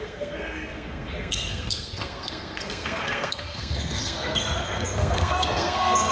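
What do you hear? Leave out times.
Basketball game in a gym.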